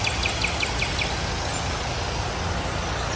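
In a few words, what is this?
bird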